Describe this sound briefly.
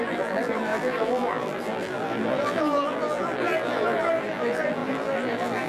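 Many voices talking at once, a steady loud chatter with no single clear speaker.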